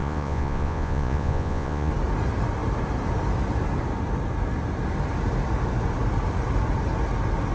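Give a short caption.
Wind and road noise through an open car window while a Toyota RAV4 drives: a steady rushing.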